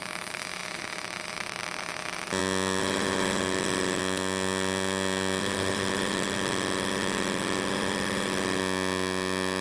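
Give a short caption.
MIG welding arc in three transfer modes in turn.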